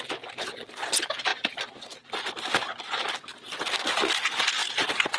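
Blue 260 latex twisting balloons rubbing and squeaking against each other and the hands as they are squeezed and twisted: a quick, irregular run of short squeaks and crackles.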